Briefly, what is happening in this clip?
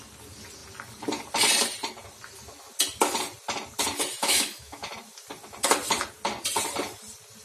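Metal ladle stirring a stainless steel pot of boiling dal curry, with irregular clinks and scrapes against the pot's sides and rim.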